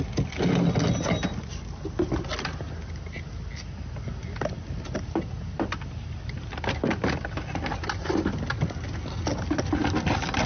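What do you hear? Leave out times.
Irregular knocks, clicks and scrapes of a large air filter and its plastic housing being pushed up and test-fitted against the underside of a truck.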